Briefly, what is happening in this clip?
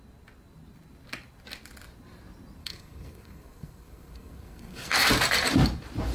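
A person moving about and handling things.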